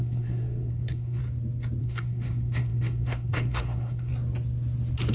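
Ratcheting wrench clicking in short, irregular runs while a tight radiator mounting bolt is worked back and forth out of its plastic-mounted nutsert, over a steady low hum.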